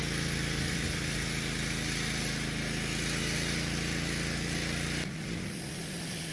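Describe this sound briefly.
Wood-Mizer LT15GO portable bandsaw mill running, its gas engine driving the band blade through a log as the head is pushed along.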